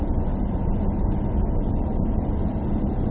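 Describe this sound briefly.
Car driving, heard from inside the cabin: a steady low rumble of road and engine noise, even in level, with no gear changes or revving.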